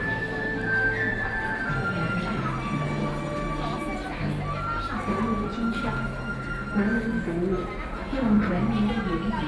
Yuyuan Garden, Shanghai - Tourist area
Shopping street sounds, The crowd, Bicycle brake sound, Walking through the old neighborhoods, Traffic Sound, Binaural recording, Zoom H6+ Soundman OKM II